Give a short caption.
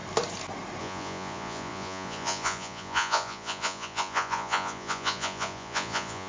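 A steel spoon beating eggs with chopped onion in a stainless steel bowl.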